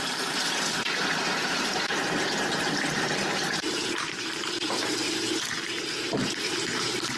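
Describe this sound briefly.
Bathroom sink tap running steadily while makeup brushes are rinsed under the stream.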